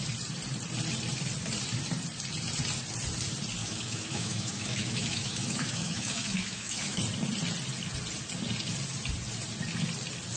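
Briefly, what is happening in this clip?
Kitchen faucet running in a steady stream.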